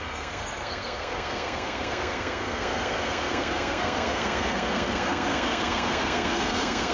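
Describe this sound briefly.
Container freight train approaching and passing close by.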